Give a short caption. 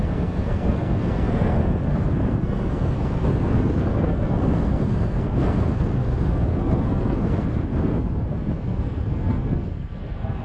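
A vehicle driving along a dirt road, heard mostly as steady low wind rumble on the microphone, with the road and engine noise underneath.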